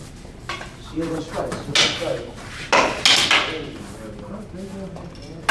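Sharp clacks of wooden fighting sticks landing hits in stick-fighting sparring: one about one and a half seconds in, a quick run of three a second later, and a last one near the end.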